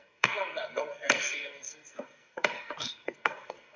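A basketball bouncing on an indoor gym court: several separate, irregularly spaced thuds.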